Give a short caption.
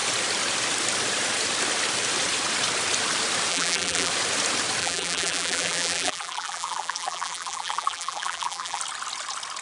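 Running water in three cut scenes. First a small waterfall splashing steadily, the loudest part.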